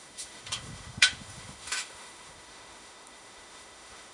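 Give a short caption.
Ceramic plates, bowls and a metal serving spoon clinking as dishes are set down and food is served.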